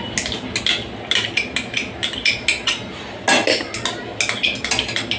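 A steel spoon scraping and clinking against a glass bowl as fresh cream is scraped out into a wok. It makes irregular light clicks and scrapes, with one louder knock about three seconds in.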